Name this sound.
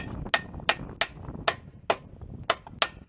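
hammer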